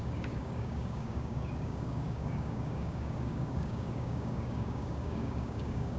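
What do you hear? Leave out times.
Backyard ambience: a steady low rumble.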